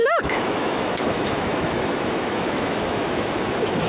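Steady rushing wash of surf at the beach. It opens with a brief high two-note vocal sound.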